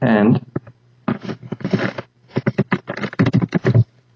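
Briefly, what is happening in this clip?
Typing on a computer keyboard: runs of quick, irregular keystrokes with short pauses between them.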